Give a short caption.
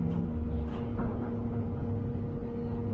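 Steady hum of idling diesel engines at a ferry's open bow ramp, a low rumble with a constant drone. A few light knocks sound through it.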